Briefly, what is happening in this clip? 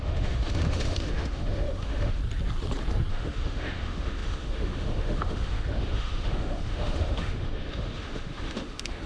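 Wind buffeting the microphone of a handlebar-mounted action camera on a mountain bike riding a dirt singletrack, with frequent clicks and rattles from the bike over the trail.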